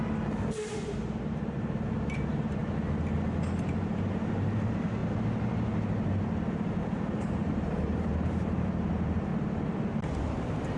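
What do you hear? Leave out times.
Street traffic noise with a heavy vehicle's engine running close by as a steady low drone.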